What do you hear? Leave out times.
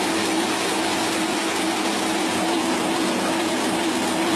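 Banknote sheet-processing machinery running: a steady, even hiss with a low hum underneath.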